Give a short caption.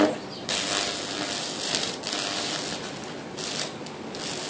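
High-voltage arcing from a microwave oven transformer's roughly 2000-volt output against a microwave display circuit board, crackling and buzzing in several bursts.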